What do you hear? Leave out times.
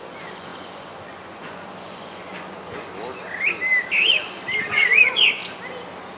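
Small songbirds singing and calling.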